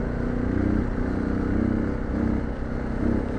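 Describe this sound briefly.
Hero XPulse 200 4V's single-cylinder engine running under way.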